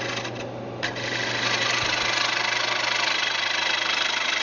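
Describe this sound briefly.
A gouge cutting across the face of a spinning maple blank on a wood lathe, facing it off: a loud, rough shearing noise in several long passes. Between the passes there are short breaks in which only the lathe motor's steady hum is heard.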